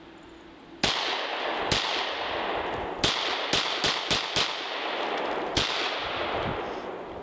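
An original Colt Delta Elite 1911 pistol firing eight 10 mm Auto shots. Two single shots come first, then a quick string of four about a third of a second apart, then one last shot. Each report carries a long reverberating tail.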